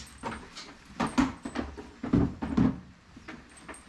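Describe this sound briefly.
Lambs bleating as they crowd and jostle, over a steady run of irregular knocks and rustles.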